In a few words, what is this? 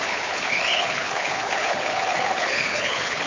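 audience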